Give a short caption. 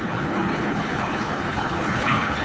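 Steady outdoor street ambience with a low, even traffic rumble.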